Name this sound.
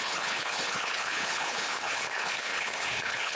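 applause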